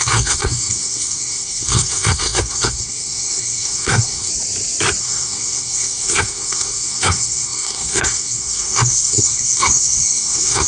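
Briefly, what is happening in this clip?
Kitchen knife chopping fresh herbs on a wooden cutting board.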